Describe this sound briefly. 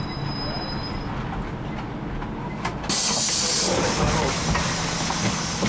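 City bus heard from inside the cabin: the engine runs with a steady low hum under road noise, with clicking and rattling from the cabin.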